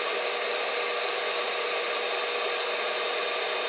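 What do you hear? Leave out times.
A5 wagyu steak sizzling steadily in its rendered fat in a frying pan over a gas flame, with a few small crackles. A steady hum runs underneath.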